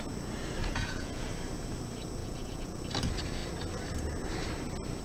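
A few faint, sparse ticks from a fine tool touching the pins of an LGA3647 CPU socket, over a steady background hiss. Near the end comes a short, louder rustling noise.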